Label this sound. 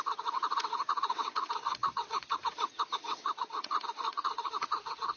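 partridge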